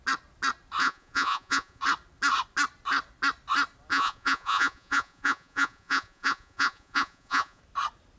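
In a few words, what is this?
goose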